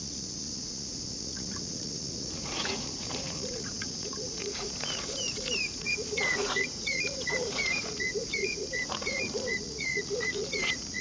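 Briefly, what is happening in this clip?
Steady high-pitched insect chorus.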